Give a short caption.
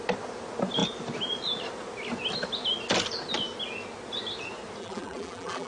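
Honeybees buzzing in a steady hum around an opened hive while brood frames are lifted out.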